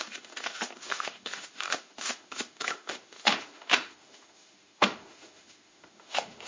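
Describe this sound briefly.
A tarot deck with gilded edges being shuffled by hand: rapid runs of crisp card flicks and slaps, in several bursts broken by short pauses.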